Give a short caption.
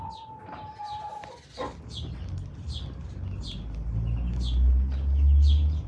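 A few sharp clinks of lump charcoal being handled in a metal bucket.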